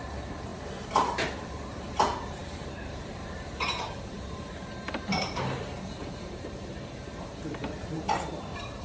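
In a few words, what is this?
dishes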